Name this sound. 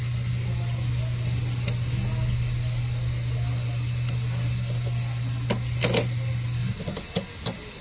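hum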